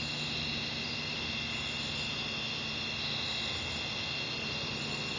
Costa Rica 1 Insects
ambiance, costa-rica, field-recording, insects, summer